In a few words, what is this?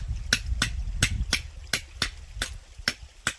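hammering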